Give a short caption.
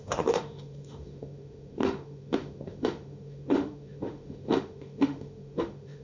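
A crisp bite into a chunk of white edible chalk.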